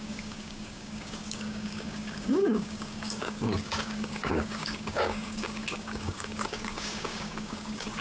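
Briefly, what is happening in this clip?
Table eating sounds: wooden chopsticks clicking against ceramic dishes while picking up spicy chicken feet, with chewing, over a low steady hum.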